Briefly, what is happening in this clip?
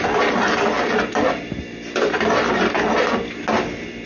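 A metal spoon stirring and scraping around the inside of an aluminium saucepan, dissolving gelatin powder in hot water, with a few sharp clinks against the pot.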